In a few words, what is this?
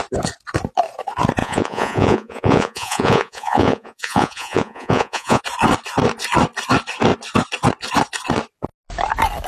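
ice chewing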